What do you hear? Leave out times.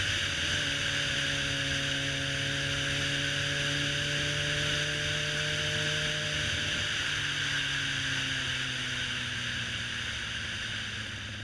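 Suzuki GSX-R 600 inline-four engine pulling the bike along at a steady cruise, under heavy wind rush on the helmet- or body-mounted camera.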